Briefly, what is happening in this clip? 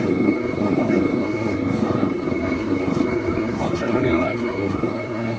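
Helicopter cabin noise in flight.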